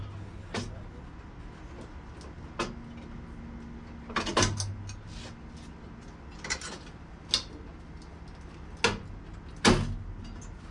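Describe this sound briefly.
Irregular metallic clinks and knocks of a tour-pack mounting rack being handled and fitted onto a Harley-Davidson Street Glide's rear fender, with a few louder knocks.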